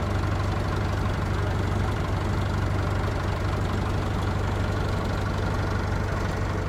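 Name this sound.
tractor engine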